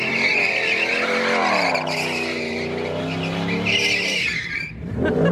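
Ram 1500 pickup doing a donut: tyres squealing while the engine revs up and down, easing off briefly about four and a half seconds in and then revving and squealing again.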